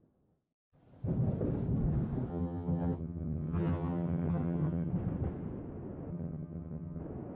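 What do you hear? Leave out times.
Thunderstorm: rain with rolling thunder.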